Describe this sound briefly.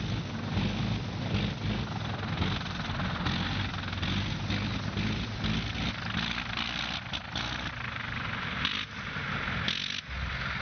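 Sopwith Snipe biplane's engine running roughly and cutting in and out while it taxis.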